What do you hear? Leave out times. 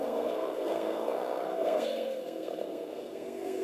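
150cc dirt bike engine running under throttle while being ridden, its pitch rising and falling repeatedly as the rider works the throttle and gears.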